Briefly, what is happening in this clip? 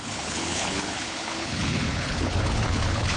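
A car driving along a gravel road.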